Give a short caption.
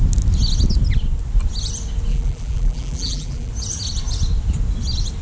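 Small songbirds chirping and twittering in quick, repeated high calls.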